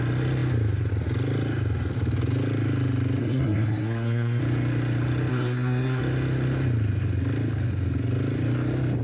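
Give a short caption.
Quad bike (ATV) engine running under the rider, its pitch falling and climbing again several times as the throttle is eased and opened.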